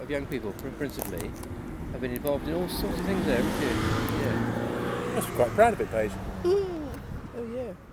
Efford Walk Two: Refurbished playpark - Refurbished playpark
Plymouth, UK